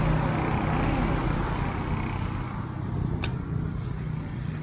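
An engine running with a steady low hum, its noise slowly fading, and a single sharp click about three and a half seconds in.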